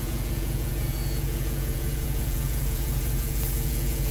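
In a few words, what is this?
car engine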